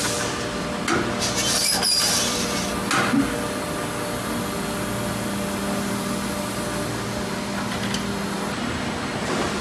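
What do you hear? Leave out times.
Injection moulding machine running with a steady hum.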